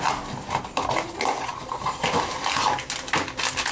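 A cardboard blind box being pulled open and the foil blind bag from inside it crinkled in the hands: an irregular run of sharp crinkles and clicks.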